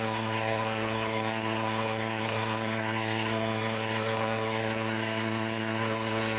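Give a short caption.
Engine-driven inflator fan running steadily, blowing cold air into a hot-air balloon envelope laid out on the ground.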